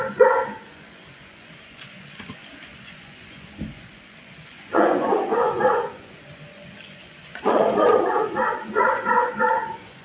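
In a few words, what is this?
dog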